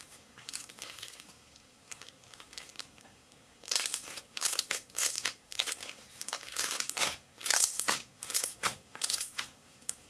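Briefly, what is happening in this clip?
Thick glittery slime studded with small beads being squeezed, kneaded and stretched by hand, giving rapid runs of short crackles and pops.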